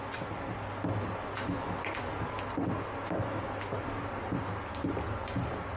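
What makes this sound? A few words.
wooden spoon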